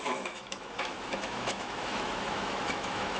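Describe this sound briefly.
Scattered clicks and clinks of small metal fence parts being handled and fitted on the router fence, over a steady rushing noise.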